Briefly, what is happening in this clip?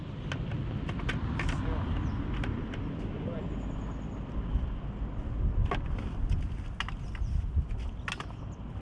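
Wind buffeting the microphone in gusts.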